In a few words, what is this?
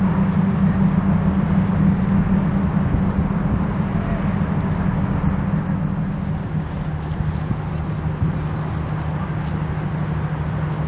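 engine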